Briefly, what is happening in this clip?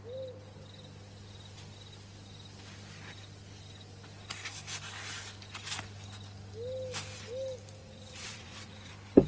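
A few short scraping strokes.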